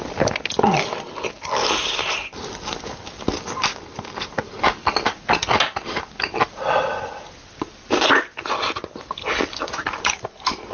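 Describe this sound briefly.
Close-miked eating: chewing, biting and lip-smacking through mouthfuls of curry rice, a run of irregular wet clicks and smacks with an occasional crunch.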